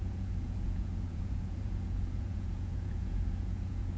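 Steady low hum with a faint hiss over it, unchanging throughout.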